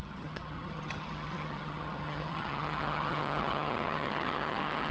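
A motor vehicle on the road, a steady engine hum with tyre noise, growing gradually louder as it approaches.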